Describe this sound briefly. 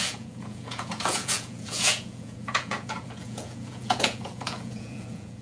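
Scattered knocks, clicks and rustles of a plastic Ski-Doo jerry can being set onto a snowmobile's rear rack and its straps worked by hand.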